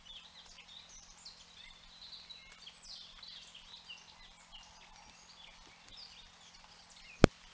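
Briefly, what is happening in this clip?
Woodland birds singing, many short chirps and trills, over a steady hiss from the trail camera's microphone.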